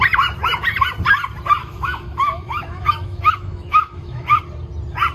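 Small dog yapping through a chain-link fence: a quick string of high-pitched barks, about three or four a second at first, then spacing out to one every half second or so.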